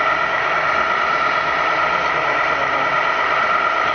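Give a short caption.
Radio-controlled scale model trucks running: a steady, engine-like drone with a constant high hum.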